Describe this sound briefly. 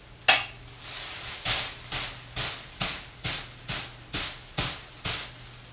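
Rapid strikes against a hanging practice dummy during a knife-fighting drill.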